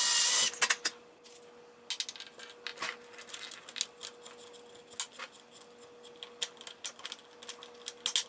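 Cordless drill with a twist bit running for about a second as it bores a hole through the speaker cabinet, a motor whine over cutting noise. Then scattered light clicks and rubbing as fingers handle the case at the fresh hole.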